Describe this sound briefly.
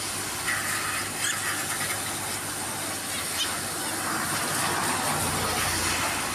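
Steady background hiss with a few faint short clicks.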